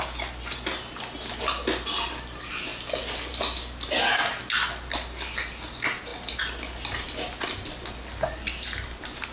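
Close-up chewing of a barbecue chicken wing dipped in ranch, with irregular wet mouth clicks and lip smacks. A low steady hum runs underneath.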